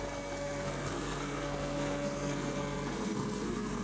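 Log skidder's diesel engine running steadily close by; its tone shifts about three seconds in, as the engine speed changes.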